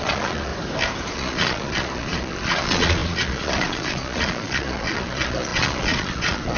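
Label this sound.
clicking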